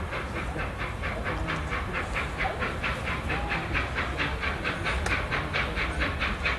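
Steam locomotive working steadily with its exhaust beats chuffing at about four a second. The beats grow louder as the engine approaches, still unseen.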